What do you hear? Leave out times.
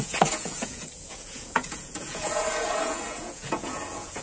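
Thin wooden rolling pin rolling and knocking against a round wooden board as flatbread dough is rolled out, with scattered clicks and taps.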